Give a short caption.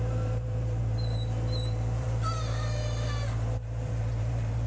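Bobcat skid-steer loader's engine running steadily, a loud low hum heard from inside the cab.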